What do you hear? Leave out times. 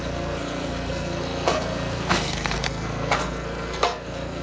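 DR K28 Pro log splitter's small gas engine running steadily, with a few sharp wooden knocks as split pieces and logs are handled on the splitter.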